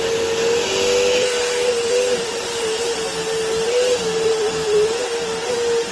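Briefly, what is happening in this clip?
Electric drill in a bench holder spinning a polishing wheel, its motor holding a steady whine that wavers and dips briefly as brass parts are pressed against the wheel, with the rasp of metal being buffed underneath.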